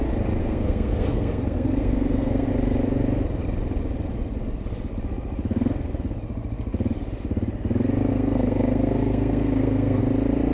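Motorcycle engine heard from the rider's seat while riding in city traffic. The engine note is steady, wavers and drops for a few seconds around the middle, then settles again.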